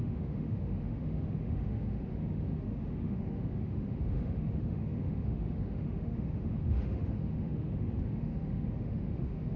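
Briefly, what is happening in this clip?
Airbus A320-200 taxiing, heard from inside the cabin: a steady low rumble of the engines at low thrust and the wheels rolling on the taxiway.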